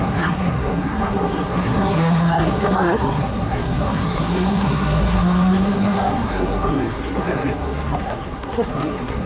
Stare Miasto, Kraków, Poland - Horses in traffic
Sony PCM-D50 handheld, Wide